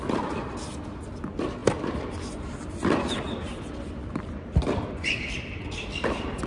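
Tennis rally on an indoor hard court: racquets strike the ball with sharp pops every two to three seconds, with lighter knocks of the ball bouncing between. A brief high squeal comes about five seconds in.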